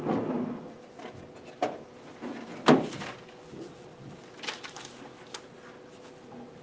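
Papers, a notepad and folders being handled and set down on a wooden conference table: rustling, a few sharp clicks and one louder knock about two and a half seconds in. A faint steady hum runs underneath.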